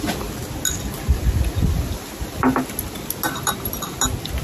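Utensils clinking against bowls and dishes while eating: about five short clinks, one just past halfway ringing briefly, with a few low dull knocks in between.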